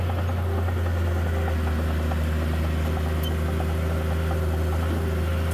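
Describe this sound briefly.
Heavy diesel earthmoving machinery running steadily under load.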